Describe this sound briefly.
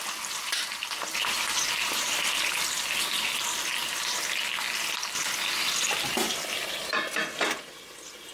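Thick-cut bacon and eggs sizzling in a frying pan.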